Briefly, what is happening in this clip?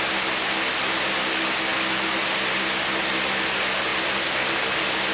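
Steady hiss with a low, even hum underneath, typical of aquarium equipment such as a filter or pump running.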